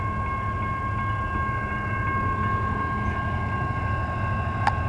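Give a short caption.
Railroad crossing bells ringing steadily as a freight train rolls through the crossing with a low, even rumble.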